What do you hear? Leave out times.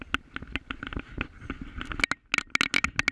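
Handling noise of a GoPro camera strapped to a dog's chest harness.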